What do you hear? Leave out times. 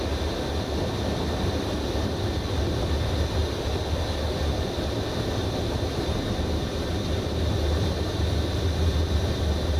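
Passenger train running steadily along the line, heard from on board: a continuous rumble of wheels on rails with a thin, steady high squeal above it.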